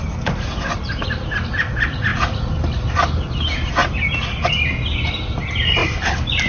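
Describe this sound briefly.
Birds chirping and chattering in repeated bursts, with a few light knocks and a low steady hum underneath.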